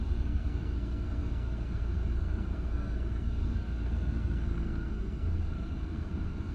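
Cessna 172's engine drone heard faintly through the headset intercom feed on final approach: a steady low hum with a light hiss.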